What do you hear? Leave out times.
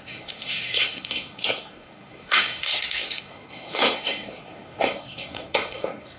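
Adhesive tape being pulled off the roll and pressed down, in irregular rasping strips with sharp handling clicks in between.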